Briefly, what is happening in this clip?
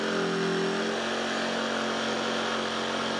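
DeWalt 20V XR cordless jigsaw cutting a curved line through thick lumber in straight, non-orbital mode: the motor runs steadily under load while the blade chatters and vibrates, because it won't bite well through the wood.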